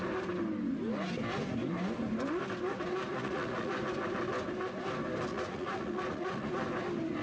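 Lamborghini Aventador SVJ's V12 engine being revved while parked: a few quick blips rising and falling in pitch, then held at a steady high rev for about five seconds before dropping back near the end.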